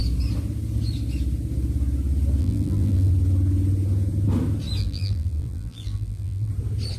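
Small birds chirping, short high calls in little groups every second or so, over a steady low rumble that eases near the end. A single sharp knock about four seconds in.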